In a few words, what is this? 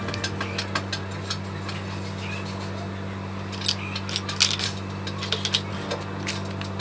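toy train track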